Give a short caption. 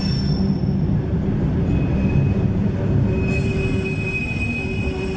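Loaded gondola cars of a freight pipe train rolling past with a steady, loud rumble of wheels on rail.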